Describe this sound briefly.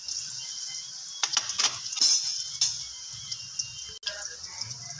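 Potato fingers sizzling in hot oil in an aluminium kadai: a steady frying hiss with scattered crackles and pops.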